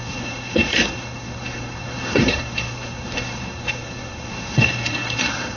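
A few sharp, irregularly spaced plastic clicks and knocks as hands handle a plastic peg loom and the yarn woven on it. The loudest is a double click about a second in.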